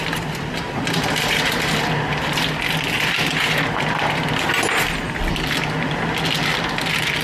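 Plastic meat packaging crinkling and tearing as it is snipped with kitchen scissors and pulled open, with a few sharper crackles between about three and five seconds in. A low steady hum runs underneath.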